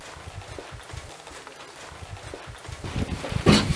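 Footsteps on a hard floor, soft and uneven, then a loud clunk near the end as a glass exterior door is pushed open.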